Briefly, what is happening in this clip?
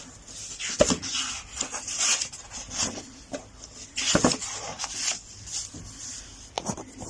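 Paper rustling and handling noise, as of a picture book being opened and its pages turned, with a few sharper soft knocks among the rustles.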